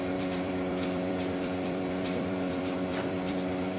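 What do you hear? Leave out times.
A steady machine hum made of several constant tones.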